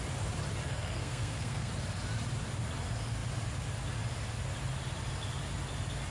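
A steady low mechanical hum, like an engine running nearby, with a faint high tone pulsing at regular intervals above it.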